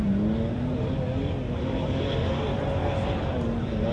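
An off-road vehicle engine running at a fairly steady pitch that wavers slightly up and down, over a hiss of open-air noise.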